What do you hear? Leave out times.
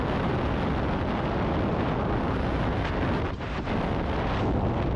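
Freefall wind rushing over a skydiver's camera microphone.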